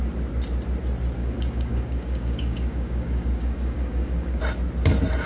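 Coil whisk stirring flour and onions in a nonstick skillet: faint light clicks and scrapes at first, then louder scraping with a sharp clank about five seconds in, over a low steady pulsing hum.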